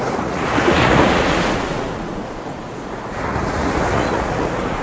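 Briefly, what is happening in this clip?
Ocean surf washing up a beach.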